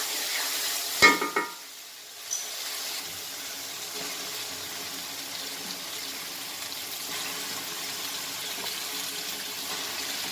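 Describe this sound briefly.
A spoon stirs and scrapes a sizzling spice paste in a karai.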